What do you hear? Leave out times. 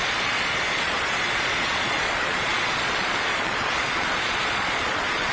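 Robot-mounted disc sander running on a car body panel.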